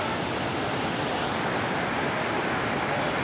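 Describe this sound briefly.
A torrent of muddy floodwater rushing and churning, a steady even rushing noise.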